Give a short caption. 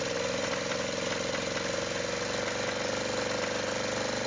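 Acme Motori ADX 740 two-cylinder diesel engine running at a steady speed, with a fast even beat and a strong hum. It is blowing heavy white smoke, which the owner takes for the engine running rich, a fuel fault not yet found.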